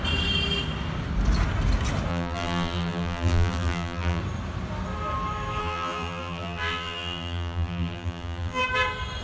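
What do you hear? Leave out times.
Busy road traffic with a steady low rumble and vehicle horns honking on and off, several short beeps and a few longer blasts.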